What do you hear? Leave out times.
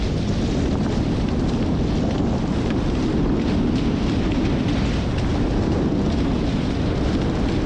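Strong wind buffeting a GoPro's microphone on a Hobie 16 catamaran under sail, a steady, heavy low rumble with no let-up.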